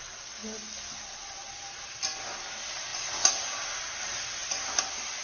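Thick taro-leaf and fish-head curry sizzling in a metal kadai while a spatula stirs it, with several sharp scrapes of the spatula against the pan in the second half. The gravy is cooking down nearly dry.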